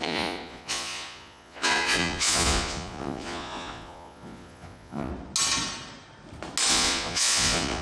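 Swords and bucklers striking each other in sparring: about ten sharp clashes in quick clusters, several ringing on briefly after the hit.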